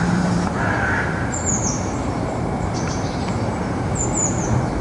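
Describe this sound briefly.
Outdoor ambience with birds calling now and then.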